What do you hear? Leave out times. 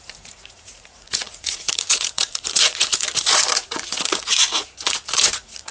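Foil wrapper of a basketball card pack being torn open and crinkled by gloved hands.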